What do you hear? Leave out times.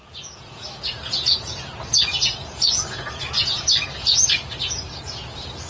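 Birds chirping.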